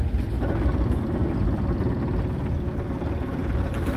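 Rock crusher machine running with a steady engine drone; a steady whine joins about half a second in, and there are a few sharp knocks near the end.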